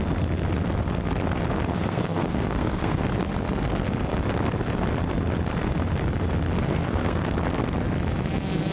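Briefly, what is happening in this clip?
DJI Phantom 2 quadcopter's electric motors and propellers droning steadily, heard close up through the GoPro hung beneath it, with wind buffeting the microphone.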